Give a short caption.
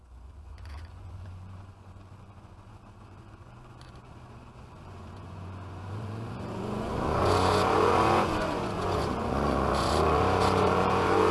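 Carbureted 302 V8 in a 1970s Ford F-series pickup with a T5 five-speed manual, heard from inside the cab. It pulls hard through the gears, its note climbing between shifts with breaks at the shifts.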